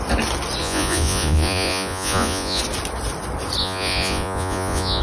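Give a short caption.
Hens clucking softly now and then while they forage, over a low rumble.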